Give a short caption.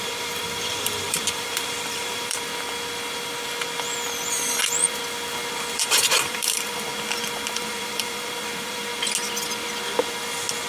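A knife slicing scallops on a wooden cutting board, with scattered knocks and clicks of knife and dishes over a faint steady hum.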